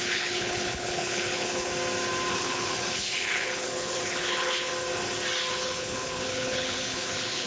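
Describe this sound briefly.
ShopBot PRSalpha CNC router spindle cutting through a sheet of cabinet panels at 18,000 RPM and 500 inches per minute. It makes a steady whine of several tones over a hiss of cutting.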